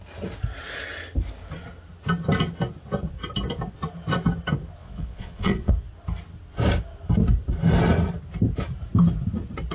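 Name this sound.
wire brush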